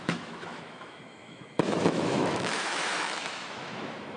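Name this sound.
fireworks cake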